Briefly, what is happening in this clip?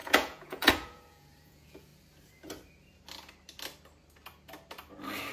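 Kenwood Chef stand mixer whipping double cream.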